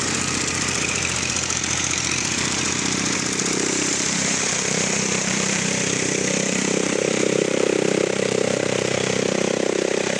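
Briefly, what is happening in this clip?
Tractor engine running steadily under load as it drives a chaff cutter chopping pearl millet stalks into fodder.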